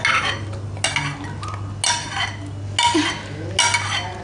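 A few sharp clinks and knocks, about a second apart, of a glass bowl against a metal pan as thick blended tomato purée is poured and scraped out into the pan.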